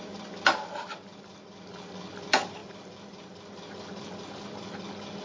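A spatula stirring squid adobo simmering in a pan, knocking sharply against the pan twice, about a second and about two and a half seconds in, over a faint steady simmer of the sauce.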